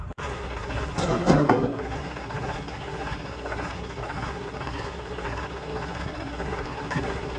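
Tractor diesel engine idling steadily, with a short louder burst about a second in.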